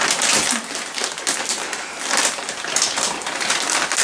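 Irregular crinkling and rustling of the plastic liner of an inflatable birth pool as hands move against it, a quick run of uneven rustles.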